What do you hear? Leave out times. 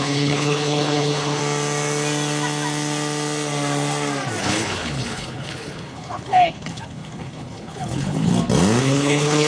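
Portable fire pump engine held at high revs, a steady high-pitched note, while it feeds water to the two attack lines spraying at the targets.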